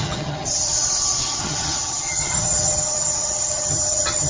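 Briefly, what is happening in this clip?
Automatic hydraulic stretching press running through a pressing cycle over a steady machine hum.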